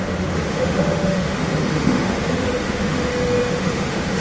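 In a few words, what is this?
computer fan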